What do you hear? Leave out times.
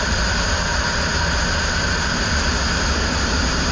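Racing riverboat's engine running steadily at speed, heard from on board together with rushing wind and water noise.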